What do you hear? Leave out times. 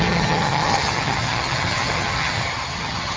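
Steady rushing and splashing of water from an artificial waterfall and the ride's water channel.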